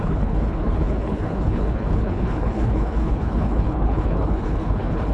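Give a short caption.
Steady low rumble of tyre, road and engine noise inside the cabin of a Suzuki Escudo cruising at expressway speed.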